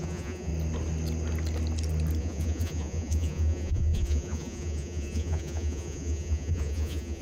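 Spider monkeys eating mashed sweet potato and scuffling over the bowl: faint chewing and small clicks over a steady low hum, with a thump about three and a half seconds in.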